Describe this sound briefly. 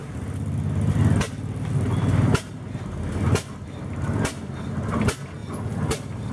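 A small-gauge passenger train rolling past as a steady rumble.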